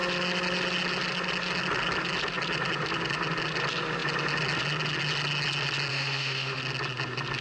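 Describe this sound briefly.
Motorcycle engine under way with a steady rush of wind.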